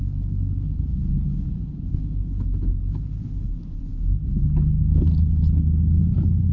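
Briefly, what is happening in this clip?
Plow truck's engine running, heard from inside the cab, its low hum rising and falling several times as the truck is driven and pushes snow, with a few faint knocks.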